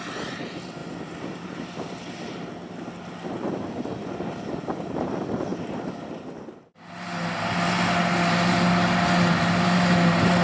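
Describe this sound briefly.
Tractor engines under load with a trailed JF forage harvester chopping and blowing grass, making a steady engine sound with several held whining tones.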